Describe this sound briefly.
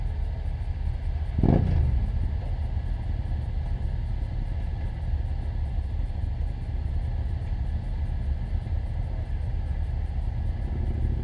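Steady low rumble of idling motorcycle engines.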